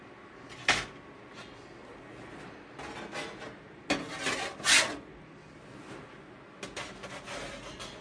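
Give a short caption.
Metal clanks and scrapes from a gas grill's lid being raised and a metal pizza peel working on the grates.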